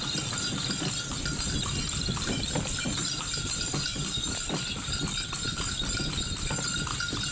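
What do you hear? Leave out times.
Horse's hooves clip-clopping at a steady pace on a paved road as it pulls a dokar (horse-drawn cart), heard close from the cart over a steady low rumble.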